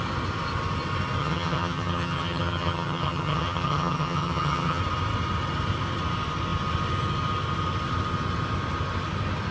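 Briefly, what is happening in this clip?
Model grain train running: three model Canadian National GP38 widecab locomotives pulling hopper cars over a model bridge, with a steady engine-like hum and a whine over the rumble of the cars rolling on the track.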